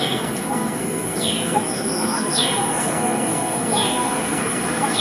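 A bird repeating a short call that falls in pitch, five times at an even pace of about one every second and a quarter, with a few brief higher notes between, over a steady high hiss.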